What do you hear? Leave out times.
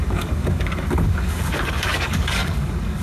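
Thin metal rudder control cable being fed by hand into a narrow hose inside a kayak hull: scattered small clicks and scraping rustles.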